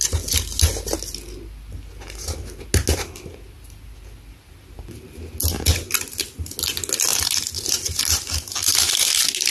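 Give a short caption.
Thin plastic shrink-wrap being torn and peeled off a plastic toy capsule by hand, crinkling and crackling in repeated bursts.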